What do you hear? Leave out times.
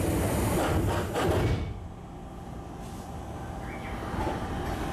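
Train's sliding passenger doors working at a station stop.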